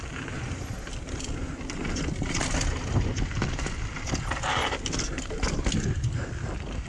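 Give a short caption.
Mountain bike riding down a rocky dirt trail: a continuous rumble of tyres rolling over dirt and stones and of wind on the microphone, with frequent short clicks and rattles from the bike as it goes over rough ground.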